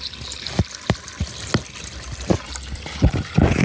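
Tap water trickling and splashing into a small plastic baby bath, with scattered drips. A few louder knocks come near the end.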